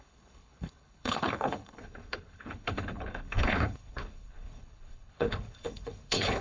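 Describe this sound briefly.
Hollow knocks and thunks from plastic wheelie bins being handled while broken bicycle dynamo parts are thrown in.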